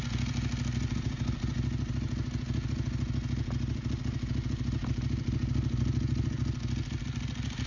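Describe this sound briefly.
Ducati 1198's L-twin engine idling through a Termignoni exhaust with a steady, loud, lumpy pulse.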